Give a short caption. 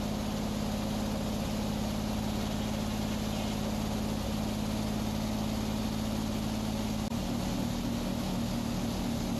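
Circular sawmill's engine running steadily.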